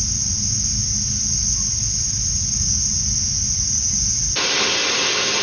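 Small shop vac running, its exhaust blowing air into a large sealed tarp bag: a steady airy hiss over a low hum. A little after three-quarters of the way through it cuts off abruptly, leaving a fainter, even hiss.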